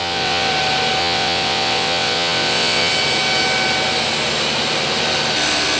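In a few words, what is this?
table saw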